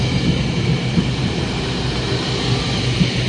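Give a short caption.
GO Transit commuter train, MP40PH diesel locomotive with bilevel coaches, pulling out and running past on the rails with a steady low hum and some wheel clatter.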